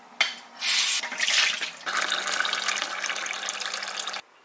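Water splashing into a stainless-steel sink as a plastic tumbler is emptied and rinsed, in uneven surges. Then a steady stream of tap water runs into a ceramic mug, with a faint low hum under it, and cuts off suddenly near the end.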